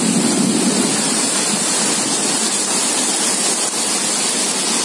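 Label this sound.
rain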